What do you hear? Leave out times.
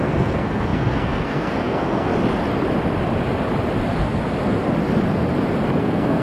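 Whitewater rapid rushing and churning around a kayak, a loud, steady wash of water noise close to the microphone.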